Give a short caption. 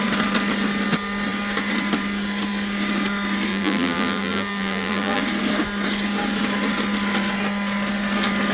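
Small robot vacuum cleaner running: its motor whirs steadily with a constant hum, and scattered light clicks and rattles as it travels over the floor and debris.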